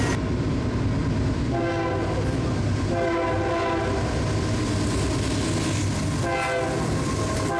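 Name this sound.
train horn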